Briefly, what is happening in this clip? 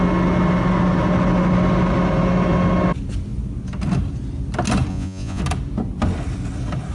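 Two button clicks on the Brod & Taylor Sahara folding dehydrator's control panel.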